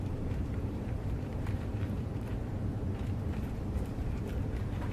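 Plastic zip-top bag crinkling and ticking faintly in the hands as slime is kneaded inside it, over a steady low hum.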